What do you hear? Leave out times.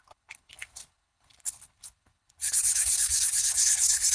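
Kai Shun chef knife blade being stroked back and forth on a wet Kai 300/1000-grit combination whetstone: a dense, rapid grinding scrape.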